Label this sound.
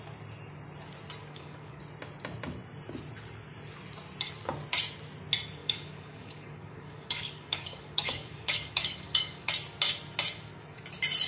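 frying food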